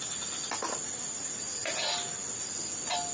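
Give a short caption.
Steady high-pitched insect drone, with four sharp clicks spread through it, the last two ringing briefly.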